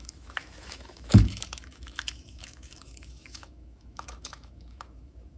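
Handling noise from a handmade paper junk journal with a fabric-covered spine: papers and cover rustling with small clicks and crackles. A single dull thump about a second in, the loudest sound, as the book knocks on the table.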